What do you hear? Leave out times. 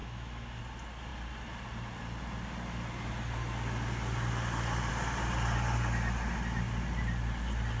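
Diesel train engine running steadily and slowly getting louder.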